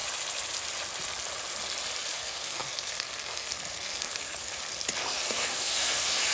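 Poppy seed and green chilli paste sizzling in hot oil with onion and tomato in a metal karai, stirred with a metal spatula that scrapes lightly against the pan now and then. The sizzle grows louder about four and a half seconds in.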